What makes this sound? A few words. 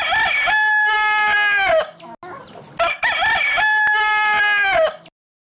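rooster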